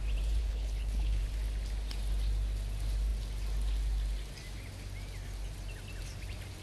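Low rumble on the microphone that eases about four and a half seconds in, with light clicks from the Victorinox Swiss Champ's tools being opened and handled, and short high chirps of small birds.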